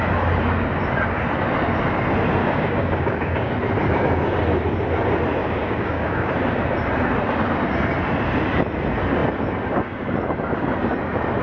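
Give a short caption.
Double-stack intermodal container cars of a freight train passing close by at speed: a loud, steady noise of steel wheels running on the rails, with the clatter of the cars going by.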